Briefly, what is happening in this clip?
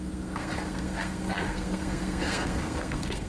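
Small extractor fan running slowly at its lowest speed, fed through a series capacitor from a relay channel, with a steady low hum.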